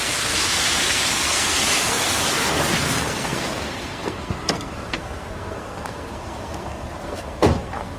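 A car on a wet street: a loud hiss of tyres on wet asphalt as it drives up, dying away about three and a half seconds in as it stops. About seven and a half seconds in there is a single sharp thump.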